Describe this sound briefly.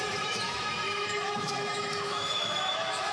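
Basketball game sounds on a hardwood court: the ball being dribbled, short shoe squeaks, and crowd voices filling the hall underneath.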